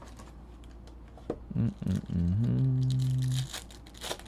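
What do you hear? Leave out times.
Cardboard hobby box of trading cards being handled and opened: scattered small taps, clicks and rustles.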